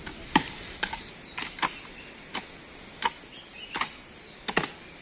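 Short-handled hand hoes chopping into soil, about ten sharp irregular strikes, over a steady high-pitched insect drone.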